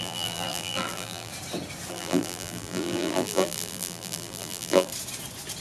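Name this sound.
animal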